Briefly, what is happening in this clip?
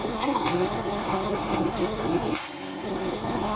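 Tektronix 466 oscilloscope front-panel knobs and switches being turned and pressed: about nine sharp, scattered clicks over a steady hum.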